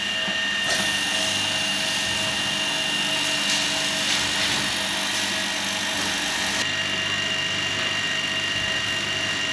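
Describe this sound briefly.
FD-1A-50 lab freeze dryer running: its refrigeration compressor and vacuum pump give a steady low hum with a thin high whine, as the cold trap cools and the chamber pulls down to vacuum.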